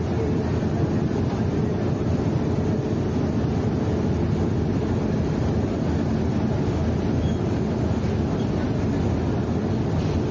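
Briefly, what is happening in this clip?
The MV Tasrif 1 river passenger launch's diesel engines running hard under way, mixed with the rush of propeller wash churning at the stern; a steady, heavy drone with no letup.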